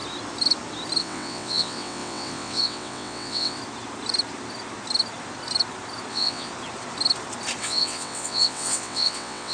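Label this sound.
cricket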